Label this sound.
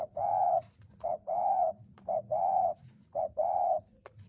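dove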